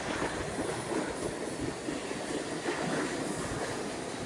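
New York City Subway train running past through an underground station: a steady rumble of the cars with a few clacks of wheels over the rail joints.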